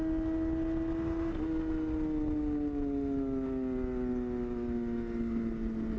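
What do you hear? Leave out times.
Kawasaki ZX-10R sportbike's inline-four engine running at speed.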